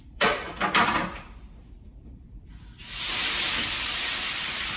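Two sharp clatters, then about three seconds in, water from a kitchen tap starts running with a sudden, loud, steady hiss.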